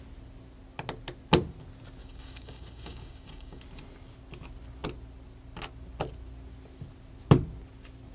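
Scattered small clicks and knocks from a Torx driver, a screw and a dishrack rail axle and roller being worked loose on a stainless steel dishwasher tub, with two louder knocks, one about one and a half seconds in and one near the end.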